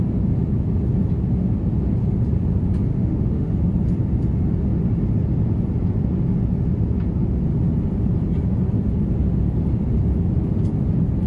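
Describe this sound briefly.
Steady low rumble of a jet airliner in flight, engine and airflow noise heard from inside the passenger cabin.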